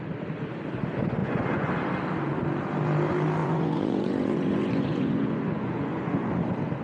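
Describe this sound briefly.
Road traffic heard from a moving vehicle.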